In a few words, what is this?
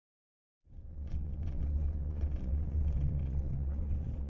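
siren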